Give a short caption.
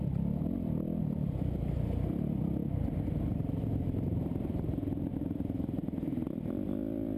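Yamaha YZ250FX four-stroke single-cylinder dirt bike engine under way, revving up and down with throttle and gear changes so its pitch keeps rising and falling.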